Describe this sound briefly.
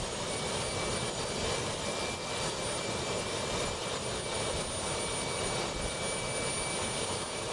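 Handmade stainless-steel turbojet engine running on a test stand.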